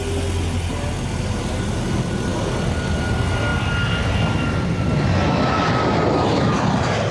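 An airplane's engine passing by overhead: a broad engine noise that swells to its loudest about five to seven seconds in and then eases, its pitch slowly falling as it goes.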